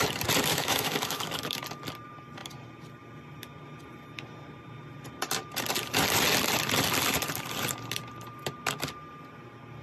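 A hand rummaging through a zip-top plastic bag full of wax crayons: the plastic crinkles and the crayons clatter against each other. It comes in two spells of a second or two, the second starting about five seconds in, and is followed by a few separate clicks.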